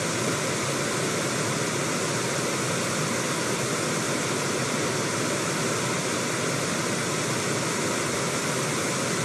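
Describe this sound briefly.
Steady rushing of Brooks River rapids, water pouring over rocks in a constant, unbroken roar.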